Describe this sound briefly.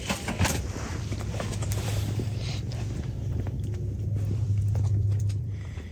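Small fire of scrap lumber blocks burning, with scattered pops and crackles.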